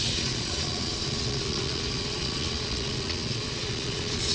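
Oiled, spiced salmon steaks sizzling in a frying pan over below-medium heat: a steady hiss that flares as the first steak goes in and again about four and a half seconds in as the second is laid down.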